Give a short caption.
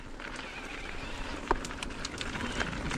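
Mountain bike being ridden on a dirt trail.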